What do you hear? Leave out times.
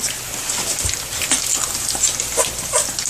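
Three-week-old Standard Schnauzer puppies nursing: wet sucking and smacking clicks scattered irregularly throughout, with a few brief squeaky sounds.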